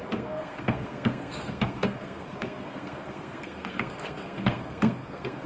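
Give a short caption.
A long metal spoon stirring syrup into a liquid mixture in a plastic jug: irregular knocks and taps of the spoon against the jug, with the liquid sloshing.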